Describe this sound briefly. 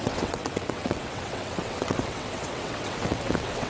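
Steady hiss of rain with many irregular drips and taps scattered through it.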